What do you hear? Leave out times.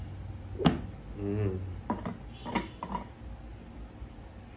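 Tabletop knocks and light clatter as a water bottle is put down and dishes are handled during a meal.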